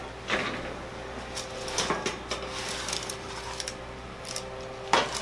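Oven door opening, then a metal baking sheet being slid out off the oven rack, with a few sharp knocks and clatters of metal on metal.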